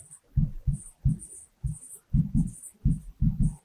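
Handwriting with a pen: a run of short scratching strokes with soft knocks against the writing surface, irregular, about a dozen in all.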